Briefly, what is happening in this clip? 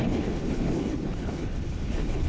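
Wind noise from the airflow of a paraglider in flight, buffeting the camera's microphone as a steady low rush.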